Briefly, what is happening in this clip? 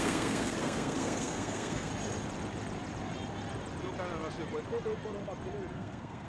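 Mil Mi-8-family military transport helicopter taking off close by: the rotor and turbines run very loud, with wind rumble on the microphone.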